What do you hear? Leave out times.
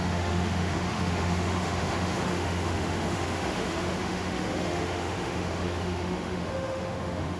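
Kubota DC-105X rice combine harvester running while harvesting: a steady diesel engine hum over the rush of its machinery.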